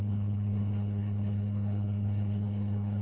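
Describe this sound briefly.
Cabin noise of a Dash 8-Q400 climbing after take-off: the steady drone of its Pratt & Whitney PW150A turboprops and six-bladed propellers, heard beside the propeller.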